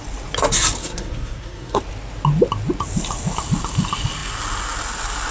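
Heavily carbonated soda poured from a bottle into a paper cup: a brief knock at the start, then a run of short plops as it pours, and from about halfway a steady, quiet fizzing hiss of bubbles in the cup.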